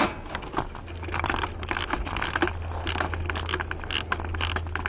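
A rapid full-auto burst from a JG 614 electric airsoft gun cuts off just after the start. Faint, irregular crackling and clicking follow over a steady low hum.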